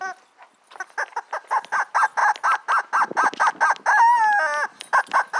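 Vibrant Life rubber chicken dog toy squeaking in quick succession as it is squeezed over and over, about four or five squeaks a second, with a longer squawk falling in pitch just after three and a half seconds in.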